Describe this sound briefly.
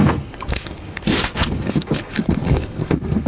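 Wind buffeting the microphone and water splashing against a moving inflatable boat.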